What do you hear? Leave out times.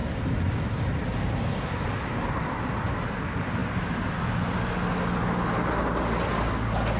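Small narrow-gauge steam tank locomotive running light, hissing steam from its cylinders as it passes, with a low rumble of the running gear on the rails.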